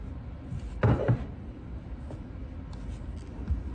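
A Rowenta steam iron being taken up and set down on the quilt block: a sharp knock about a second in, a lighter knock just after, then a few faint taps as it is handled.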